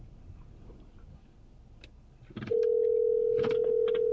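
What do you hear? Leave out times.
Telephone ringback tone from an outgoing 911 call, heard through a phone's speaker.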